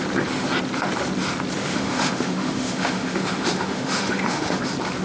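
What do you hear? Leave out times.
Newborn puppies suckling at their mother, giving soft, irregular little clicks and smacks over a faint low room hum.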